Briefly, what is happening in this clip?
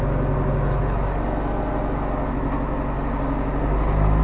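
Diesel engine of a New Holland tractor running, heard from inside its cab while its hydraulics tip up a loaded manure trailer.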